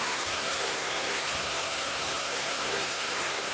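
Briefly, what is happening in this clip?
Steady rain falling in the jungle.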